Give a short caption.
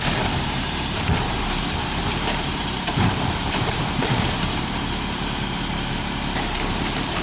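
GMC Heil Rapid Rail side-loader garbage truck's diesel engine idling, with scattered knocks and short hisses of air.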